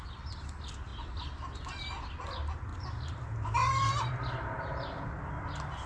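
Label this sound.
chicken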